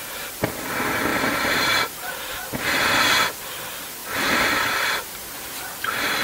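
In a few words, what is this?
breath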